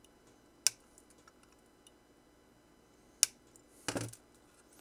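Flush cutters snipping component leads on a soldered circuit board: two sharp snips about two and a half seconds apart, followed near the end by a short, rougher scraping noise.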